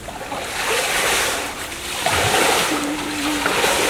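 Pond water sloshing and splashing around a man wading waist-deep while he gathers a wet cast net, coming in slow swells of hiss about a second or two long.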